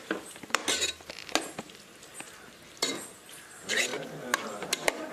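A spatula stirs and scrapes vegetables in a non-stick pot, with sharp irregular clicks as it knocks against the pot over a light sizzle.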